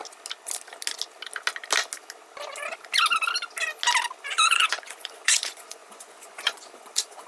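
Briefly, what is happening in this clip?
Sheet of adhesive vinyl being handled and pressed onto a glass mug, crinkling and crackling in irregular bursts with short clicks as it is smoothed onto the glass.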